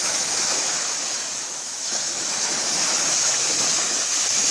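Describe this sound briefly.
Small ocean waves breaking and washing up a sandy shore.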